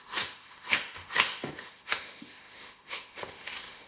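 Gloved hand squeezing and kneading soft dough in a glass bowl: a string of short, irregular, soft strokes.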